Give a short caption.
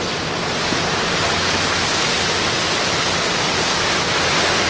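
Steady rush of wind and sea water around the passenger/cargo ship Yuri Maru under way, with a faint low engine hum beneath.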